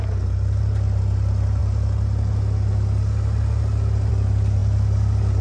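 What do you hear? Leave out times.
1944 Willys MB jeep's four-cylinder Go Devil flathead engine running steadily with a low drone as the jeep drives along a rocky dirt trail.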